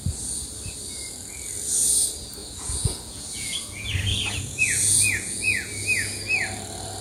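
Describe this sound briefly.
Oriental magpie-robin calling in quick runs of short, falling whistled notes.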